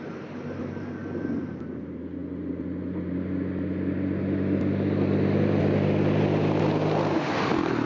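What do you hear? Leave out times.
GINAF Dakar rally truck's diesel engine running hard as the truck speeds over desert sand and gravel.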